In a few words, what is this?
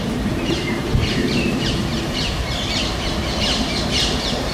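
bird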